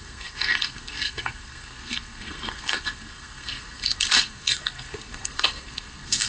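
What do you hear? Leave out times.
Fresh corn husks being pulled and stripped off the ear by hand: faint, scattered dry crackles and rips.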